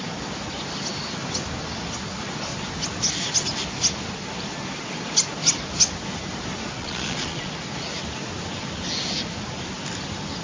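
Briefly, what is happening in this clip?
Wild birds chirping now and then, short high calls scattered through.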